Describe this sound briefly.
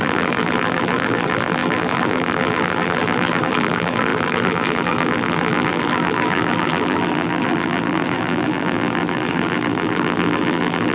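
Mobile mustard-oil expeller mill and the engine driving it running steadily, with a rapid even beat and no change in speed while it presses mustard seed.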